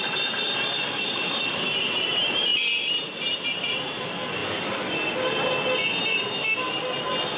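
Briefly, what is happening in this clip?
Motorcycles passing in a crowded street parade, engines running and horns honking.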